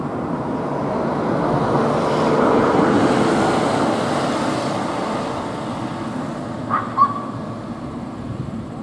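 A passing vehicle: a rushing noise that swells to a peak about two and a half to three and a half seconds in and then fades away. A short, sharp high chirp sounds about seven seconds in.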